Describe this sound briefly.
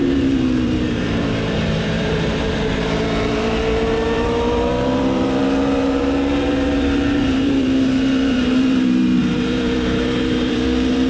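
Aprilia Tuono V4 1100's V4 engine at speed on track, with wind noise on the bike-mounted mic.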